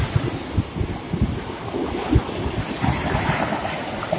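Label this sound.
ocean surf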